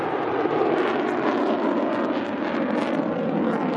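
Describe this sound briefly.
Military jet aircraft flying past.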